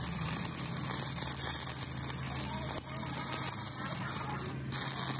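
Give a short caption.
Stick (shielded metal arc) welding: the electrode's arc crackling steadily, with a steady low hum underneath.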